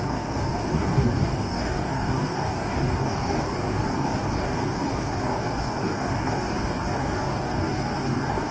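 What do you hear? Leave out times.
Scania R480 truck engine running steadily while the Multilift hooklift arm is worked by its hydraulics.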